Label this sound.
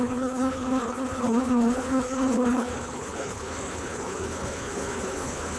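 honeybees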